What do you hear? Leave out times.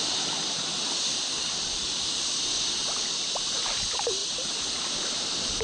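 Steady rush of water in the shallows.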